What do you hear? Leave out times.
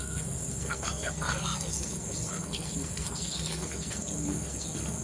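Outdoor insect chorus: a continuous high-pitched buzz from insects, steady throughout, with many short bird chirps scattered over it and a low background rumble.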